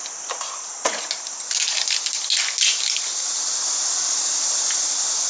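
Small crinkling and clicking handling noises in quick, uneven succession, thickest between about one and a half and three seconds in, followed by a steady faint hiss.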